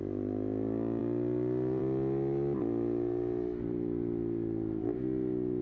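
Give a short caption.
KTM 390 Duke's single-cylinder engine through an SC-Project exhaust with no dB killer, pulling hard through the gears.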